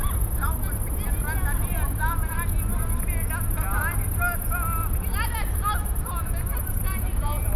Riehl, Köln, Deutschland - Rhein meadows, riverside path
Köln, path alongside river Rhein, ambience, crickets, drone of ships, a group of youngsters from the nearby youth hostel
(Sony PCM D50, Primo EM172)